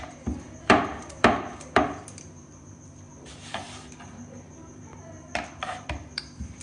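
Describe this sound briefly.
Wooden rolling board and rolling pin knocking against a stone countertop while paratha dough is rolled and turned on it.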